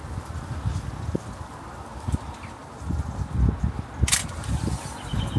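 Low, irregular rumble and thuds of wind buffeting the microphone outdoors, with one short, sharp click about three and a half seconds in.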